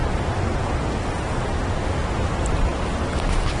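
Steady rushing hiss of river water flowing, with a couple of faint clicks about three seconds in.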